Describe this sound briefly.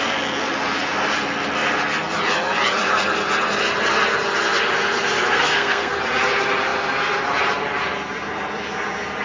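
Radio-controlled model jet flying overhead.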